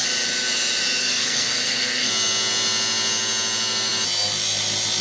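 Angle grinder cutting into a steel bar: a steady motor whine over the harsh hiss of the disc on metal. The pitch steps a few times as the load on the disc changes.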